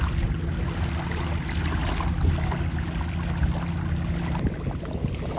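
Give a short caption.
Wind rumbling on the microphone at the water's edge.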